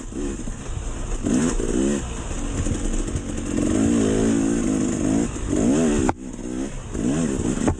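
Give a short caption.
Dirt bike engine revving hard and easing off again and again as the bike is ridden fast along a trail, the pitch climbing and falling with the throttle.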